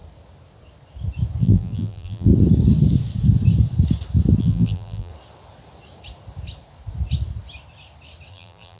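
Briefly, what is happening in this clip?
Small birds calling with short, high chip notes repeated over and over.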